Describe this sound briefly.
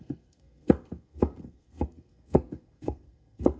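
Water hissing and steaming in a hot skillet of toasted pasilla chiles, fading.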